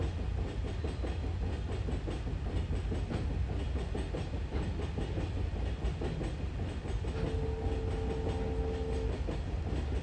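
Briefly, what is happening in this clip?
Heavily loaded goods train rolling past: a steady low rumble of wagons with wheels running on the rails.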